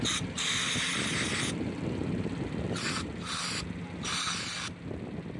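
Aerosol brake cleaner sprayed through a straw nozzle in several short hissing bursts, the longest about a second, onto a brake caliper bracket to wash off old grease, over a steady low hum.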